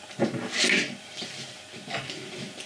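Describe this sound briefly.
Small plastic and metal parts of a disassembled 12 V air compressor (its motor and piston assembly) being handled on a wooden table. There are sharp clicks and knocks.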